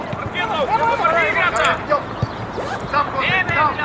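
Voices calling out across a football pitch, several raised calls in quick succession from players and coaches during play.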